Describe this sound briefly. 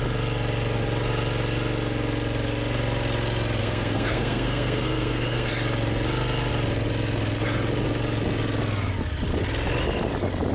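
Adventure motorcycle engine running at a steady speed.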